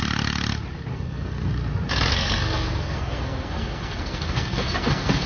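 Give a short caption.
Massey Ferguson MF-40 backhoe's engine running under load as its front loader bucket pushes dirt. The sound comes in several short stretches that cut abruptly from one to the next, some louder, some quieter.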